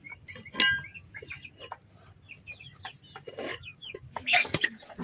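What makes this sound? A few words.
farm animals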